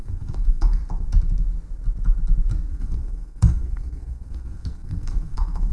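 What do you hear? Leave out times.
Typing on a computer keyboard.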